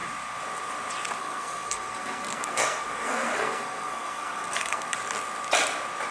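Glossy magazine pages being turned and handled, with a papery swish or rustle several times. A steady high-pitched hum runs underneath.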